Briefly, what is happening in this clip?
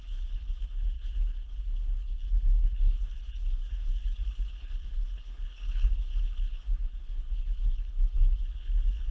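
Wind buffeting the action camera's microphone during a downhill ski run: a heavy low rumble that swells and falls unevenly, with a steady hiss from skis sliding over packed snow.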